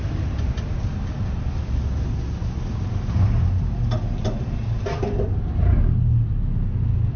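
Steady street traffic rumble from passing vehicles, with a few short clicks near the middle.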